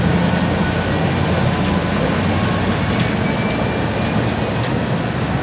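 A heavily loaded 16-axle Scheuerle modular heavy-haul trailer rolling slowly past: a steady low engine hum over the rumbling hiss of its many tyres, easing slightly toward the end.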